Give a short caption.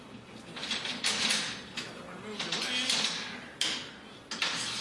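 Hand Allen screwdriver turning short steel screws and flat washers into a metal motor bracket: metal scraping and clicking.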